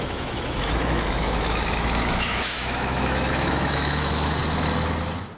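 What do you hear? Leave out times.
Vintage diesel trucks driving past one after another, their engines running loud with the note rising and falling as they pull through, and short hisses of air brakes now and then.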